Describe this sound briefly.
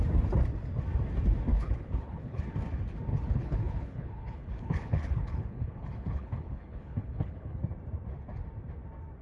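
JR Hokkaido 721 series electric train departing and running past at close range, its wheels clattering over the rail joints.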